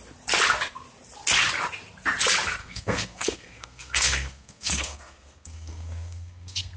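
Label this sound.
footsteps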